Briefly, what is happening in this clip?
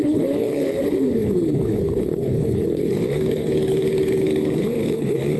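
Several motorcycle engines revving, their pitch rising and falling over one another.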